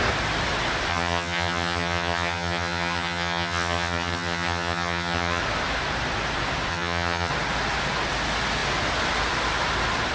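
Steady rushing wash of floodwater churned by cars driving through a flooded road, with traffic behind it. A passing vehicle's engine fades out in the first half-second.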